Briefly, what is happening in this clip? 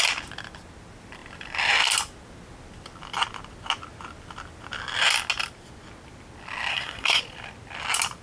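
Steel ball weights rolling along the inside of a 3D-printed plastic minnow lure body and clacking against each other and the plastic as the lure is tilted back and forth, shifting the weight and locking it back in place.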